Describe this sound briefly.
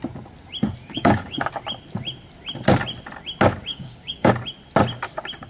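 Bamboo knocking and clacking as a woven bamboo basket is worked by hand.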